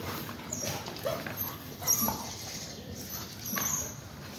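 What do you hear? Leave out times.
Rottweiler puppies at play with a golden retriever.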